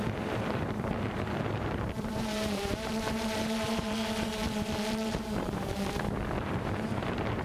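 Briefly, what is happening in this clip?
Small motors running steadily, a hum with a few held tones that shift slightly in pitch, with wind noise on the microphone.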